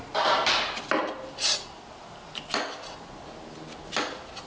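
Kitchen knife chopping a bell pepper on a cutting board: three sharp knocks of the blade hitting the board, roughly a second and a half apart. Softer cutting noise comes before the first knock and just after it.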